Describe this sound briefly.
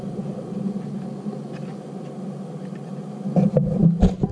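Steady low hum under handling noise from the camera and the borescope being held.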